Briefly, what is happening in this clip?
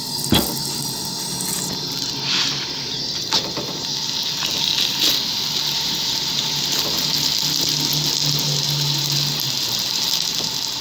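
Stuffed potato paratha frying in oil on a hot tawa, with a steady sizzle. A few short sharp clicks stand out above it.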